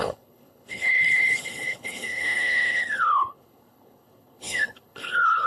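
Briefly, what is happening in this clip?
A person whistling a string of about seven notes with pauses between.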